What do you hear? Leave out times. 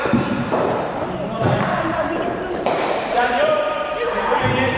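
Indistinct voices echoing in a large indoor sports hall, broken by repeated sharp thuds of cricket balls being bowled, pitching and struck by the bat in the practice nets.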